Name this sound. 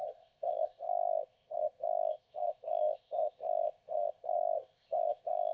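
dove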